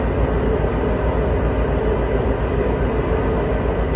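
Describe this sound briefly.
Tugboat's diesel engines running steadily, heard inside the wheelhouse as a constant low rumble with a faint steady hum above it.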